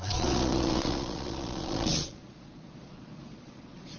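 The heating plate's built-in vacuum pump switches on with a click and runs for about two seconds with a hum and a hiss of air. It cuts off with a sharp burst of hiss.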